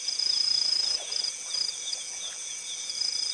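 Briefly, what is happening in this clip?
Night-time insect chorus: several high steady trills overlap, one of them pulsing rapidly.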